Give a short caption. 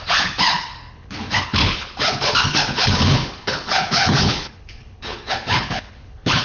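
Power drill driving drywall screws through a drywall patch into wooden lath and studs, in a series of short whirring bursts.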